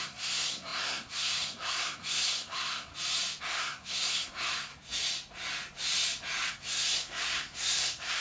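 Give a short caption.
Hand piston air pump worked up and down, pushing air through its hose into a vinyl inflatable dolphin.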